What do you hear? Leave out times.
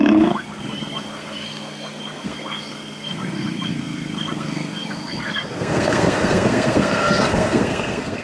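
Lion roaring.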